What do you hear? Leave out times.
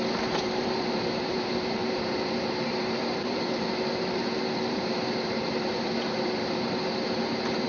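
Steady cabin noise of a jet airliner taxiing after landing, heard from a window seat beside the engine: the engines' idle hum and high whine over the rush of cabin air.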